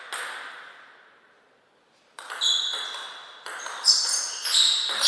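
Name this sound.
table tennis ball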